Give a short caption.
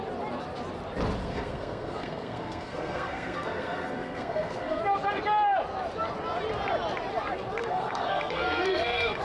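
Football crowd and sideline voices shouting and calling out over each other.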